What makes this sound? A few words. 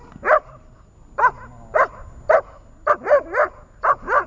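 dog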